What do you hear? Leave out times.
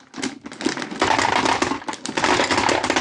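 Hard gumballs clicking and rattling against each other and a small plastic toy gumball machine.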